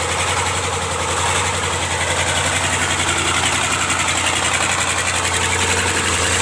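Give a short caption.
YaMZ-238 V8 diesel engine running just after starting.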